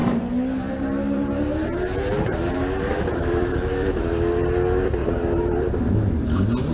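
Inline-four drag sportbike engine, held at the start line: its pitch climbs slowly in steps over several seconds with brief dips, then drops about five and a half seconds in and wavers up and down near the end.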